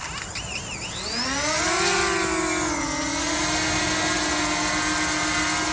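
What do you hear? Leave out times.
DJI Mavic Mini's four propeller motors spinning up.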